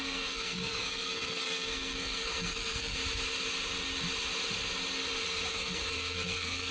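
Electric fishing reel's motor winding line in with a steady whine, bringing up a small fish from the bottom.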